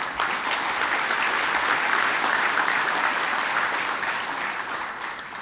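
Audience applauding in a large hall, a dense patter of clapping that starts at once, holds steady, and dies away over the last couple of seconds.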